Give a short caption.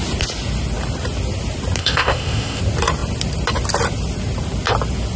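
Irregular clinks and knocks of camp cookware and utensils being handled: about fifteen sharp sounds spread unevenly, some ringing briefly, over a steady low background rush.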